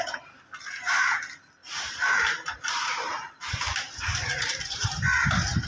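A bird giving several short, harsh calls, spaced unevenly, with a low rumble in the second half.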